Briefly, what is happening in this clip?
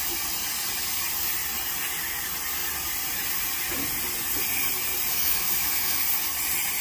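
Steam locomotive No. 9351 blowing off steam.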